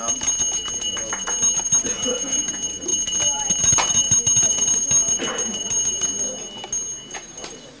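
A bell ringing steadily with rapid strikes, stopping shortly before the end, over a murmur of voices.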